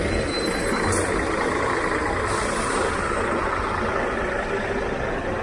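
A heavy vehicle, such as a bus or truck, runs with a steady rumble. Two short hisses of air cut in, one briefly about a second in and a longer one about two and a half seconds in, typical of air brakes being released.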